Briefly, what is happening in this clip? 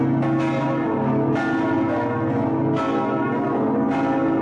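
The five bronze bells of St Mark's Campanile ringing together in full swing, Venetian 'a slancio' style, with the clappers flying and striking the upper lip of each bell.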